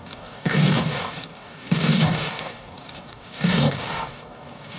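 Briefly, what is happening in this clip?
Kitchen knife shredding a cabbage on a cutting board.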